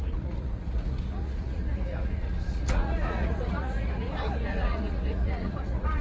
from Yuyuan Garden Station to South Shaanxi Road Station, Binaural recording, Zoom H6+ Soundman OKM II
Huangpu, Shanghai, China